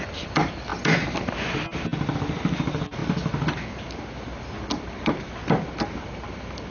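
Scattered sharp clicks and taps, about seven in all, from the Van Norman boring bar being worked as its cat's-paw centering fingers are expanded in the Willys F-head cylinder bore. A faint low hum runs under them for a couple of seconds near the start.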